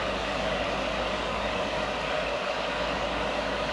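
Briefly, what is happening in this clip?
Steady mechanical whir with several steady tones from a CNC-converted PM-940 milling machine running.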